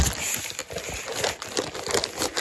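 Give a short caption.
Packaging being unwrapped by hand.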